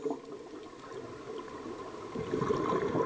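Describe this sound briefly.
Scuba breathing recorded underwater.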